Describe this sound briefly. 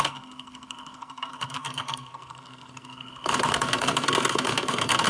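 Sega SP-400 printer plotter (ALPS four-pen plotter mechanism) running its self-test, drawing rows of characters.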